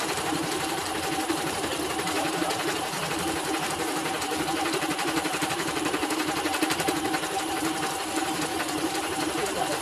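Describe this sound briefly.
CNY portable embroidery machine stitching a design: a steady, fast run of needle strokes with a constant mechanical hum as the hoop steps the fabric under the needle.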